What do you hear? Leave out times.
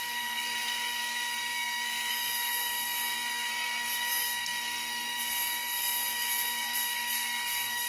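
Bandsaw running and cutting through thick wood: a steady high whine from the saw with the hiss of the blade in the wood.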